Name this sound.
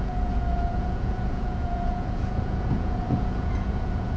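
motor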